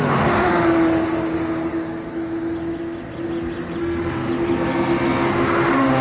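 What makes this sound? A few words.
race car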